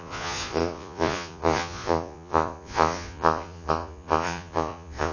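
Footsteps at a steady walking pace, about two steps a second, on wet, cement-splashed ground.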